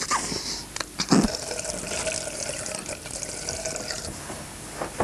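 Tap water running into a bathroom sink as a toothbrush is rinsed under it.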